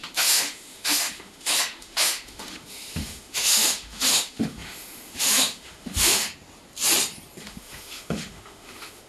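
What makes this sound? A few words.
brush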